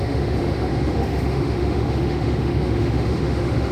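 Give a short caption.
An engine idling steadily: a low, even rumble that holds the same level throughout.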